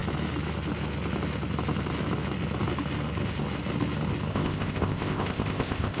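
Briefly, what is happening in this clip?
Conair handheld vibrating massager running on a wooden floor.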